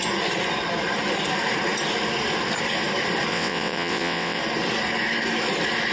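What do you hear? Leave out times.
Train running: a steady rolling noise with faint, irregular clicks.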